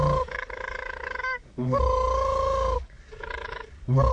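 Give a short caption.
Sandhill crane calls blown close by on a hunter's mouth crane call: long rolling, growled calls.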